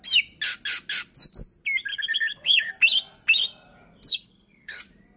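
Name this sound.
magpie-robin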